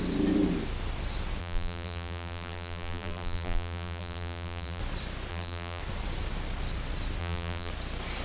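A cricket chirping: short, high chirps repeating about twice a second, often in uneven pairs.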